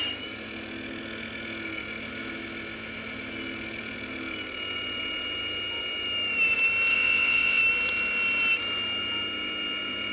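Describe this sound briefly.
Radio-controlled Hitachi Zaxis 870 LCH model excavator digging: its motors give a steady, high-pitched whine that steps up and down in pitch as the boom, arm and bucket move. It is louder.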